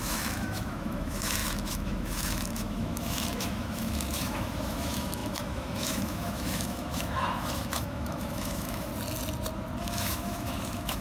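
Clear slime loaded with star-shaped glitter sequins being squished and kneaded by hand, giving irregular sticky crackles and pops, with one sharp click about five seconds in.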